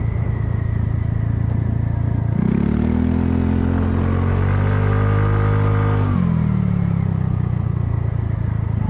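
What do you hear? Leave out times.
Kymco People scooter's engine running under the rider.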